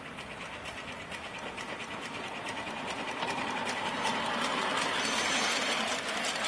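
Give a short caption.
Little Engines 2-6-0 live-steam ride-on locomotive running on the track, with a rapid, even ticking rhythm. It fades a little.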